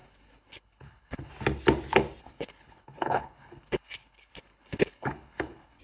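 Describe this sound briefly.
Thick cardboard board books being set down, knocked together and slid into a cardboard tray one after another, giving irregular knocks and taps with rubbing and scraping in between.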